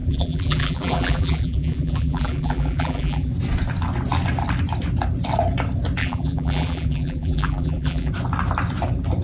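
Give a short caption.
English Bull Terrier eating dry kibble mixed with liver chunks from a stainless steel bowl: steady crunching and chewing, with a few sharper clicks, over a low steady background hum.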